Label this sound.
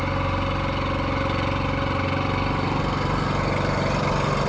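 boat engine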